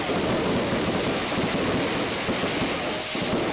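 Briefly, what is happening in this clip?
Aerial fireworks shells bursting in a dense, continuous barrage of loud bangs, near enough and loud enough to keep the phone's microphone near its limit throughout.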